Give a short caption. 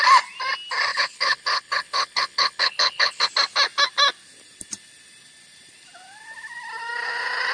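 Junglefowl calls from a lure recording.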